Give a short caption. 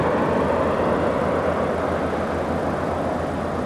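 Boeing 737 jet airliner passing low on final approach with its landing gear down.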